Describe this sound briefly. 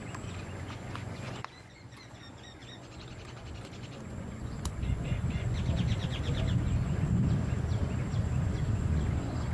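Wild birds calling around the lake, a scatter of short chirps, trills and whistles, over a thin steady high whine.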